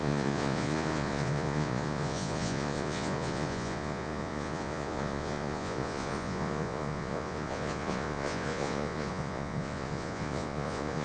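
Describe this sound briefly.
Bogie oil tank wagons of a freight train rolling past at speed, their wheels clattering over the rail joints in a steady clickety-clack with many metallic clicks.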